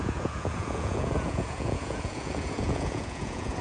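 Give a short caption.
A steady low rumble of motor-vehicle engine noise, like road traffic going by.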